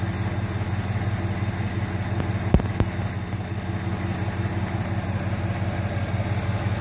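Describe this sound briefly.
1960 Bentley S2's V8 engine idling steadily.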